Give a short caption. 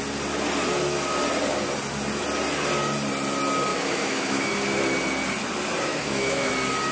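Dyson cordless stick vacuum running steadily with its motorised brush head pushed over thick carpet, a constant high motor whine over the suction rush.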